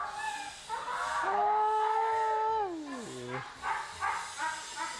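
Young Asian elephant calling: one long, steady call that slides down steeply in pitch about three seconds in, followed by a run of short calls.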